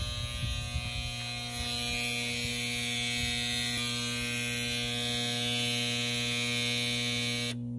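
Whitewater DF Series aerobic septic system alarm buzzing steadily, cut off suddenly near the end when its silence button is pressed. The alarm signals that the septic water is not getting pumped out, here because the pump timer has burnt out.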